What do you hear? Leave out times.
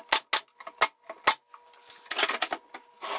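Pine boards and strips being handled on a wooden workbench: scattered knocks and clicks as pieces are set down and shifted.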